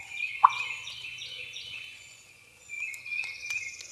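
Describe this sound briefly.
Wild turkey calling: two runs of evenly spaced yelps.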